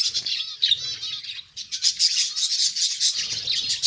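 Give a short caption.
A flock of budgerigars chirping and chattering in a dense, continuous stream of high-pitched calls.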